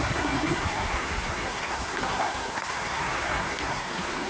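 Wind rumbling on the microphone, with faint scattered clicks and small sloshes of calm sea water lapping against shoreline rocks.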